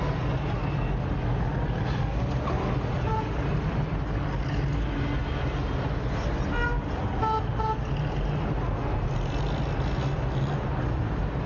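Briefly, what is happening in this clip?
Busy city street ambience: a steady rumble of road traffic.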